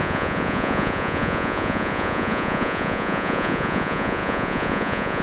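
Heavy rain pouring steadily onto a wet street, an even, unbroken hiss.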